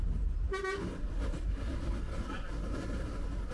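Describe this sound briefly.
Bus engine and road noise making a steady low rumble.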